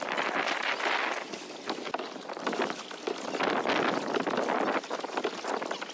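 Water splashing around a paddled kayak, with wind on the microphone; the splashing swells twice, at the start and about three and a half seconds in.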